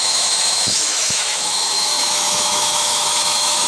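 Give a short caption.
Electric balloon pump running continuously, a steady blowing whine as latex balloons are inflated on its nozzle, with a few brief clicks along the way.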